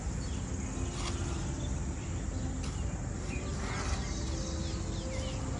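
Outdoor ambience: small birds chirping faintly here and there over a steady low rumble, with a couple of light clicks.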